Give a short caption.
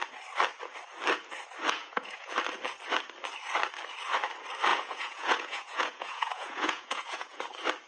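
Purple refrozen snowballs crunching as they are bitten and chewed, picked up by close lapel microphones: a rapid, dense run of crisp crackling crunches that never lets up.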